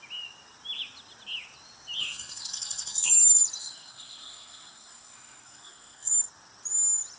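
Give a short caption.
Cedar waxwings calling: short, very high, thin whistles, repeated at irregular intervals.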